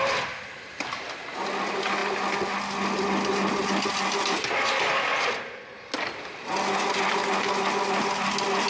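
Automatic chain link fence weaving machine running with a steady motor hum and clatter. The weaving cycle stops briefly twice, about five seconds apart, and each time picks up again with a sharp click.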